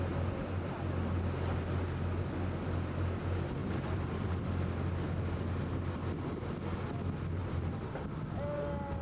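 Boat engine running with a steady low hum under the rush of water and wind on the microphone. The engine hum drops away about eight seconds in.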